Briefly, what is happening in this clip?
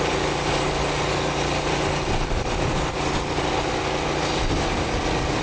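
Gasoline engine of a Hud-son Slabber portable bandsaw mill running steadily under load as its band blade cuts through a dense red oak log.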